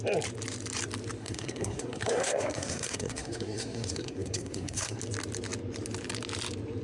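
Foil wrapper of a Pokémon booster pack being torn open and crinkled by hand, a run of small crackles and rips, as the cards are slid out. A low steady hum runs underneath.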